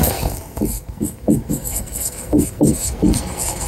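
Dry-erase marker writing on a whiteboard: a series of short, faint strokes as a word is written.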